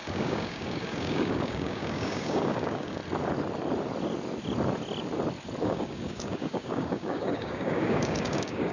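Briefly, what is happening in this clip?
Wind buffeting the microphone of a camera moving along a path, an uneven, gusting rumble.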